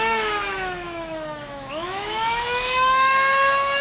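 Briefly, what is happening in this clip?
Electric hand planer shaving a wooden board: the motor whines steadily, its pitch sagging each time the blades bite into the wood and climbing again between passes.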